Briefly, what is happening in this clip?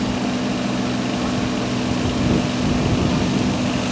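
Steady engine drone running throughout.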